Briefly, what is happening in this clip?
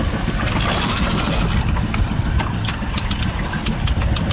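Small Honda outboard motor running at low throttle under wind on the microphone and water splashing against the hull.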